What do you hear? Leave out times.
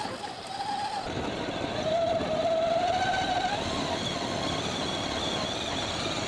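A scale RC crawler's electric motor and gears whining as it climbs, the pitch wavering and rising with the throttle, over its tyres scrabbling in loose dirt. The sound breaks off a few times.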